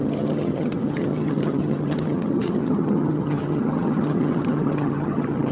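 Drone of a large formation of propeller-driven bomber aircraft passing overhead: a steady, dense low rumble that grows slightly louder, with faint scattered clicks over it.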